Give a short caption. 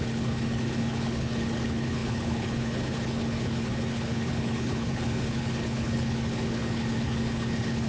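Cessna 172's piston engine and propeller heard from inside the cabin, a loud steady drone at climb power after takeoff.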